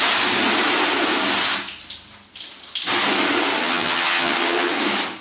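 Water spraying from a hose nozzle onto a car bonnet in two bursts of about two seconds each, with a short pause between them.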